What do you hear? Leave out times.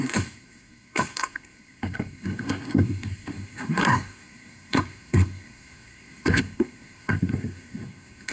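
Irregular wooden knocks and thunks, about a dozen scattered hits and short clatters: boards and tools being handled and struck in woodworking.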